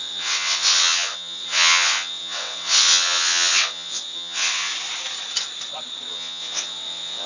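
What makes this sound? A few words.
power drill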